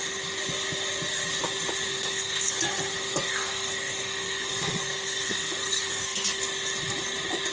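Potato wedges sizzling steadily in hot oil in an iron kadai, with a few clinks of a metal spatula against the pan as they are turned and lifted out.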